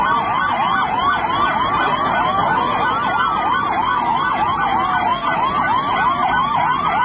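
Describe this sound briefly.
Several emergency-vehicle sirens sounding together.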